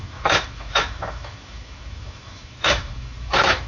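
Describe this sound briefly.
A dozen or so faint, irregular clicks and taps from a metal muffin tin being handled as rounds of pie dough are pressed into its cups.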